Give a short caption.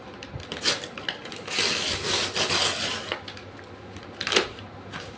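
A paper courier envelope being cut open with scissors and torn apart, the paper crinkling and rustling, with a few sharp clicks.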